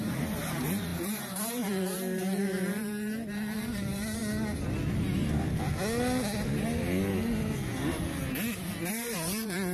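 Several motocross dirt bike engines running on a track, one holding a steady drone while others rev up and down in quick rising and falling sweeps as riders throttle on and off.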